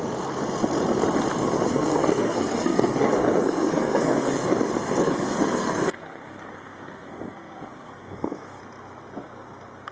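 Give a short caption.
Cessna Caravan single-engine turboprop landing and rolling out on grass, its engine a steady drone under a rough, noisy rush.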